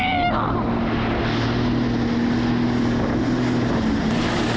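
Jet ski engine running steadily at cruising speed, heard from the rider's seat, holding an even pitch under a continuous hiss of wind and rushing water.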